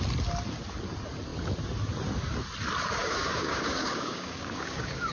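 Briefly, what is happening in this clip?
Water rushing and a rumble as a rider slides down a water-park slide.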